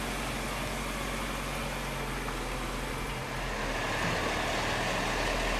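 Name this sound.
car engine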